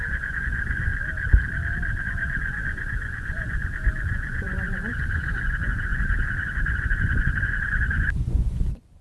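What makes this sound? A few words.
insects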